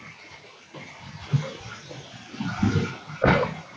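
Mostly near silence, then faint low murmurs and one sharp click shortly before the end.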